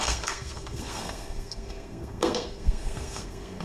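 Plastic clicks and knocks as the VW Golf 5 instrument cluster and its power connector are handled and plugged in. Right at the end the powered cluster's newly replaced warning-buzzer speaker starts its gong chime, a sudden clear ringing tone.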